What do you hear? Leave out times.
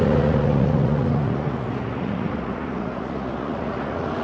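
Cars passing on a road.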